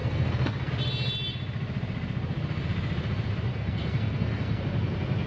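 Motor vehicle engine running steadily amid street traffic noise. A brief high-pitched tone comes about a second in.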